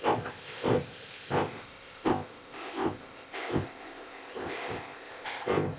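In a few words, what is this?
steam train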